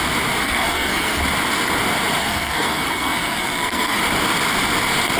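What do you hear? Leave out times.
Whitewater rapids rushing steadily around a kayak as it is paddled downriver, with several sudden splashes as the paddle strikes the water.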